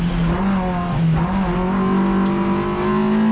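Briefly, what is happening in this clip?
Peugeot 106 Rally's four-cylinder engine under hard acceleration, heard from inside the stripped cabin. The revs climb in each gear and fall sharply at each gear change, about half a dozen times.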